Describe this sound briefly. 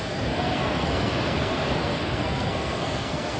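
Steady rushing of river water mixed with wind buffeting the microphone.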